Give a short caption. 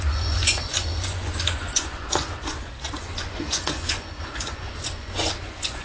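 Close-miked eating by hand: wet smacks, clicks and chewing of rice and egg curry.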